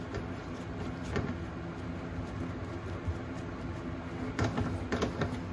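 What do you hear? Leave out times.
Motorcycle fairing panel being handled and fitted into place.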